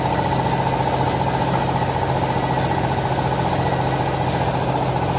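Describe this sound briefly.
Vertical hydraulic baler's power pack, an electric motor driving the hydraulic pump, running with a loud, steady hum while the press plate compresses a load of used clothes.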